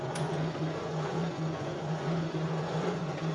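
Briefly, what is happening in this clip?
Coal forge blower running steadily with a low hum, driving air into the fire, with a few light clicks.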